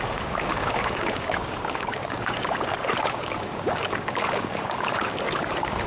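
Sea water splashing and lapping close to the microphone as a swimmer moves at the surface, with many small crisp splashes. A low hum comes in near the end.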